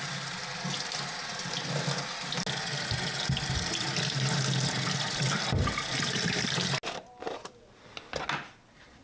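Water running from a sink faucet into a utility sink, a steady splashing rush that stops abruptly about six and a half seconds in. After it, a few faint knocks.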